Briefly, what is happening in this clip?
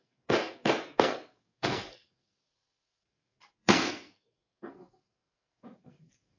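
A roomful of Masonic brethren clapping in unison in sets of three, the grand honors.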